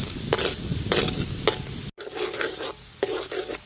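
A metal spatula scraping and stirring chopped ingredients frying in oil in an aluminium wok, with a steady sizzle under repeated scraping strokes. After a brief break about halfway through, the sizzle is quieter and the strokes stop near the end.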